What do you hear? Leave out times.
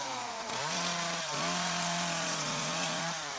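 Small carving chainsaw's two-stroke engine cutting into dead cedar wood.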